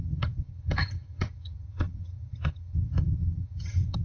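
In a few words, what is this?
knocks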